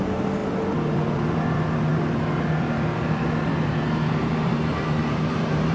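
River rapids rushing steadily, a constant roar of whitewater heard from a kayak on the water.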